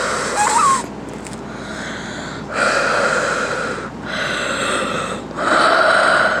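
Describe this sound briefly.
Breathing while blowing a large bubble-gum bubble.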